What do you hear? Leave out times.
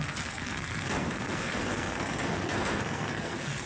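Many carretilles, the hand-held spark-spraying fireworks of a Catalan devils' dance, firing at once: a loud, continuous hissing rush with crackle.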